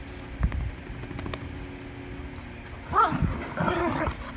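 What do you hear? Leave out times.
Irish Terriers play-fighting.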